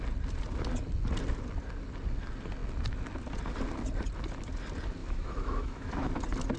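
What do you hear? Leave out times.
Mountain bike riding fast down a dry dirt singletrack: tyres rolling over dirt and leaves and the bike rattling over bumps, with many small knocks and clicks, over a steady low rumble of wind on the helmet or chest microphone.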